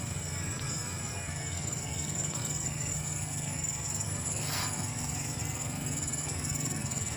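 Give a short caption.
Rural outdoor ambience: insects chirring in a high, fast-pulsing steady trill, over a low steady hum.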